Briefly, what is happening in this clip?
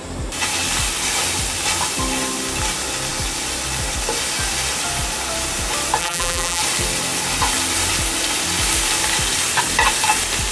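Food frying in oil in a hot frying pan.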